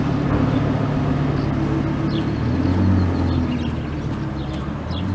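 Audi R8 V10 Spyder's V10 engine running as the car drives off. It fades steadily, with a brief swell about two and a half seconds in.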